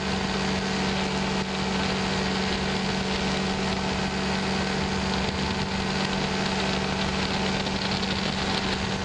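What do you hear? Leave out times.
Small aircraft engine and propeller running at steady power in flight: a constant low drone with an even rushing noise over it, holding the same pitch throughout.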